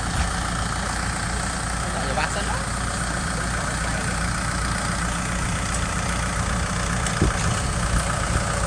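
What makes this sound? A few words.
tractor engine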